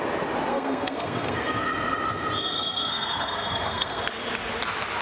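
Basketball game in play: a ball bouncing on the wooden court with sharp knocks, over a steady din of players and onlookers that echoes around a large sports hall.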